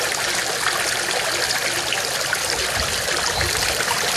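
Fountain water running steadily into its pool, a continuous even trickle.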